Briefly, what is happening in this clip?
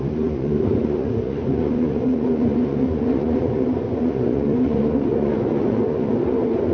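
Detroit People Mover car, driven by linear induction motors, running along its elevated guideway, heard from inside the car.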